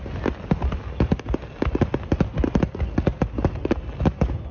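Aerial firework shells bursting in a rapid barrage: many sharp bangs and cracks, irregular and several a second, over a low rumble.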